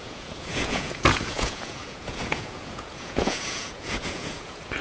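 Footsteps on loose rocks and gravel: a handful of irregular steps, each a short scrape or clatter of stones underfoot.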